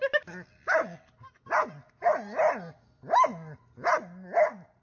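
German shepherd barking over and over, about eight barks, each dropping in pitch.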